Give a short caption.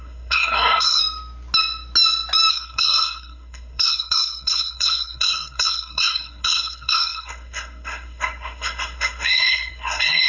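African grey parrot calling.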